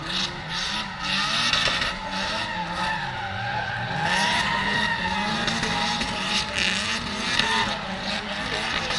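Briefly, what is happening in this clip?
Cars drifting, with engines revving up and down again and again under continuous, wavering tyre squeal.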